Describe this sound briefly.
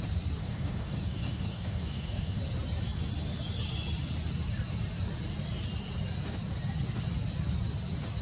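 Insects calling in a steady high drone over a low background rumble of forest ambience.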